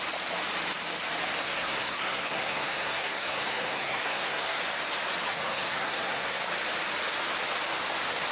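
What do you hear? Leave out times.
Wet concrete pouring from a mixer truck's chute into slab forms over rebar mesh.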